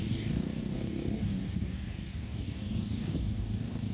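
Motorcycle engines running at low speed in slow traffic: a steady drone whose pitch shifts as the bikes move.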